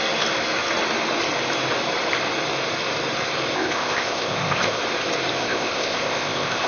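Quadro Ytron Jet Mixer running submerged in a stainless steel tank, churning a mix of water and granulated sugar as it dissolves: a steady rush of agitated liquid over the mixer's motor, with a faint steady tone.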